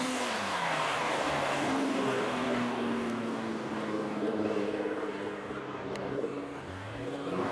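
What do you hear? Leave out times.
Several sports cars, Nissan GT-Rs among them, accelerating hard away one after another. Their engine notes rise in pitch through the gears and dip at each upshift.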